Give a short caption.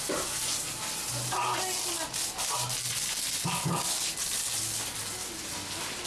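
Water spraying from a garden hose, a steady hiss as the jet patters onto foliage and grass.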